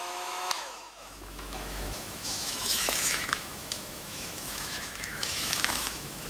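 An electric hand mixer beating thick creamed butter batter whines with a slightly rising pitch, then stops with a click about a second in. A spatula then scrapes around a glass bowl and squishes through the batter in two longer strokes, with a few light ticks against the glass.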